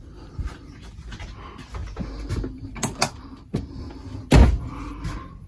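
Footsteps across a floor with scattered light knocks and clicks, and one sharp, loud thud about four and a half seconds in.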